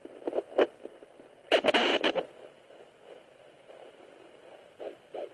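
Sonoline B fetal Doppler speaker hissing, with loud scraping and crackling twice as the probe is moved over the belly to search for the heartbeat. Near the end a couple of faint, quick pulses come through as the fetal heartbeat is picked up.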